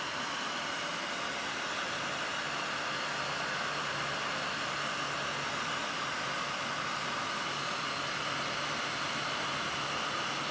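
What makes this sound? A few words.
heat gun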